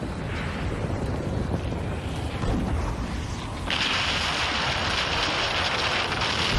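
Erupting volcano's lava fountains roaring, heard as a steady low rumble mixed with wind buffeting the microphone; a louder hissing rush starts suddenly about three and a half seconds in.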